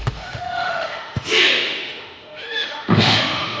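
A volleyball thudding sharply on the hard court floor a couple of times as it is bounced before a serve, with arena noise behind it.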